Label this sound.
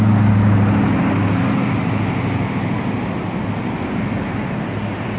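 traffic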